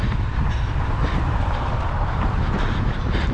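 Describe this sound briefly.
Wind buffeting the microphone of a camera carried on a run: a steady, loud low rumble with the runner's footfalls ticking through it.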